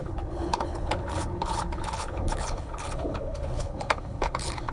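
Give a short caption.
Hand ratchet wrench clicking in short, irregular runs as bolts on an engine's timing belt cover are turned, with knocks and clinks of metal parts being handled between them.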